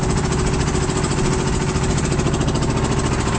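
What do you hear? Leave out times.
A lift-net fishing boat's engine running steadily with a fast, even throb, loud and close.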